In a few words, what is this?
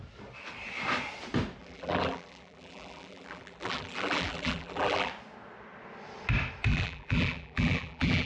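hammer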